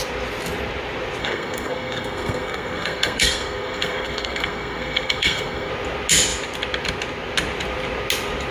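Scattered small plastic clicks and taps as a flat cable's connector is handled and pressed into its socket on an Anycubic Kobra Max 3D printer's printhead. There are about seven irregular clicks, the sharpest about three and a half and six seconds in.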